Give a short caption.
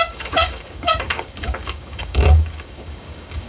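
Squeaks and clicks from a plastic shower drain locknut being turned tight with a trigger clamp.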